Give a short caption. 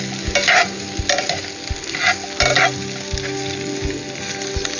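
Metal tongs tossing chopped vegetables in a hot cast-iron Dutch oven: irregular clicks and scrapes of the tongs against the pot over a steady sizzle of the vegetables frying.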